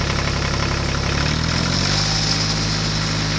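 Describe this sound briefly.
Tractor engine sound running steadily at a deep idle with a knocking beat.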